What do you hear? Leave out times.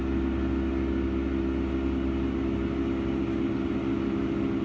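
Rolls-Royce RB211 turbofan engines of a Boeing 757-300 heard from inside the cabin over the wing during the climb after takeoff: a loud, steady drone with a low rumble and a steady buzzing hum.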